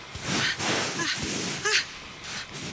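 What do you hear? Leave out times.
Velociraptor sniffing from the film's soundtrack.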